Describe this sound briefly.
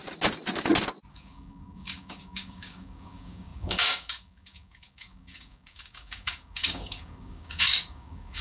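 Hand-operated staple gun firing staples into wooden rafters.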